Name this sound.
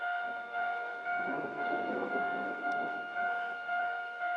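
level crossing bell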